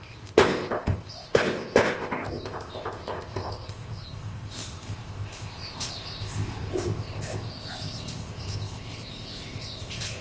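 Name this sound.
gourd drum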